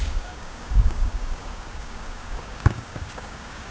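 Wind buffeting the microphone, strongest about a second in, and a single sharp thump of a football being played about three seconds in.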